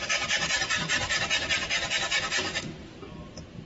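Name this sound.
grater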